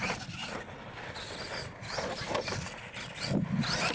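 Radio-controlled monster truck driving on dirt: its motor whine rises and falls with the throttle over the scrabble of tyres on the loose track, getting louder in the last second or so.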